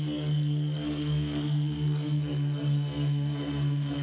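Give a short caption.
Quadcopter's brushless electric motors and propellers droning steadily in flight, heard close up from the aircraft itself.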